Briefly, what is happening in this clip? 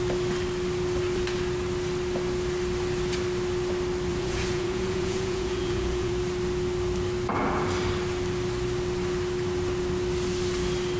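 A steady single-pitched hum.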